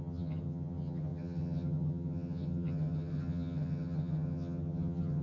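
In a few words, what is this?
engine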